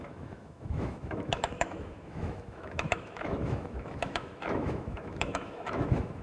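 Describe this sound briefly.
Ratcheting hand die stock cutting threads on a 1-inch metal pipe held in a pipe vise.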